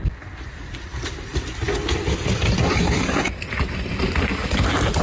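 Trek Procaliber 9.6 carbon hardtail mountain bike ridden over rough ground: tyres rolling, with irregular knocks and rattles over bumps, louder from about one and a half seconds in.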